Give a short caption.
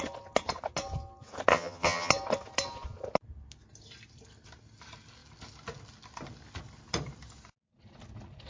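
A utensil stirring wet okonomiyaki batter in a stainless steel bowl, with many sharp metallic clinks that ring briefly against the bowl.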